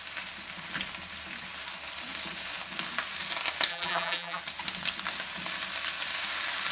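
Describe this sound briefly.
Cut eggplant sizzling and frying in hot oil with onions in a wok as it is stirred with a spatula, with small scrapes against the pan.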